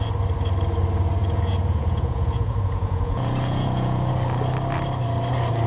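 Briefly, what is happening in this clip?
UTV engine running at crawling speed over rock, its pitch rising and falling in slow waves with the throttle. Scattered knocks and clatter come from the vehicle working over the rough ground.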